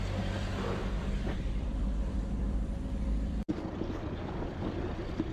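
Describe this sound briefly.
An off-road 4x4's engine runs steadily on the move.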